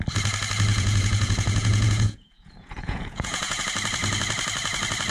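Airsoft electric rifle firing two full-auto bursts of about two seconds each, a second apart: fast rattling shots over the hum of the gearbox motor.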